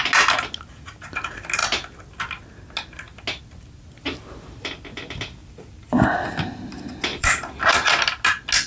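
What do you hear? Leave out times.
Irregular small clicks, taps and scrapes of hands working the pilot lamp assembly inside a Fender amplifier's metal chassis, trying to unscrew it against a bit of resistance.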